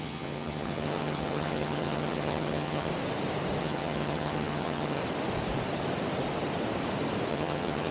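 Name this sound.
waterfall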